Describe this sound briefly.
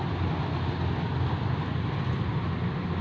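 Rice combine harvester's engine and threshing machinery running steadily as it harvests.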